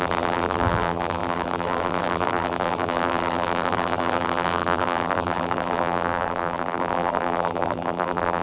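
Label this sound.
background noise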